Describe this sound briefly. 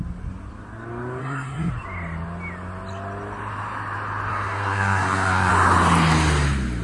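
Ford Fiesta Mk7 with a Wolf Racing aftermarket sport exhaust driving past.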